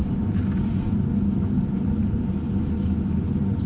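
Steady low rumble with a low hum underneath, with no clear knocks or steps standing out.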